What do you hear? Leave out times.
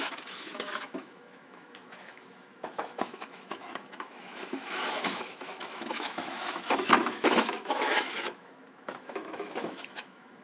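A white cardboard box being handled: its lid flaps lifted and folded back.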